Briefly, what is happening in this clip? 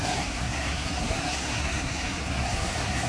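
A truck's diesel engine running steadily as it climbs a mountain road. It is heard from inside the cab with the window open, so there is road and air noise over the low rumble.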